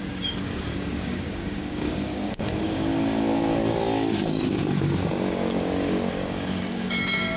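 A motor vehicle's engine passing by in the background, growing louder toward the middle and then easing off. Near the end a short bell-like chime rings.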